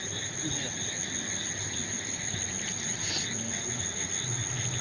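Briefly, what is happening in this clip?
Insects trilling in a steady, high, continuous chorus.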